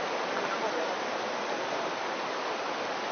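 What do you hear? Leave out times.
Steady rushing hiss of a mountain stream running over rapids and a small weir.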